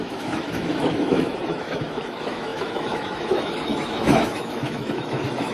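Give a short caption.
Heavy truck's front wheel rolling slowly over gravel: a steady crunching rumble of the tyre on grit, with irregular knocks and clanks.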